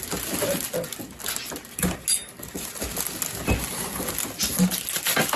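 Thin plastic wrapping rustling and crinkling as it is handled and cut with scissors, with a few soft knocks in between.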